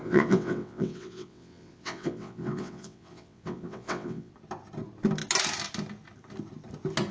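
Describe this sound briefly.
Screwdriver and plastic-housed microwave turntable motor being worked loose: irregular clicks, knocks and rattles as the fixing screw is turned out and the motor is handled.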